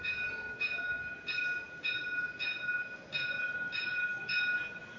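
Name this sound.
tram bell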